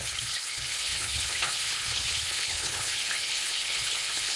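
Breaded potato corn dogs deep-frying in hot oil in a wok: a steady sizzle while metal tongs turn them.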